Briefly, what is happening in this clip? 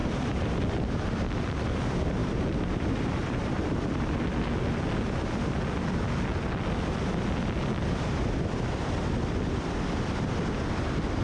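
Steady wind rush on the microphone of a moving motorcycle, with the motorcycle's engine running underneath.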